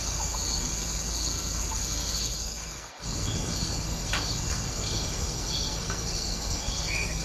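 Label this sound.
insects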